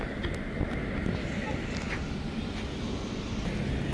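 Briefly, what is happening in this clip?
Street noise beside tram tracks.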